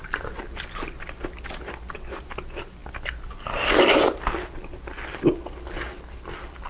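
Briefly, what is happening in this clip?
Crisp watermelon being bitten and chewed: a steady run of wet, irregular crunching.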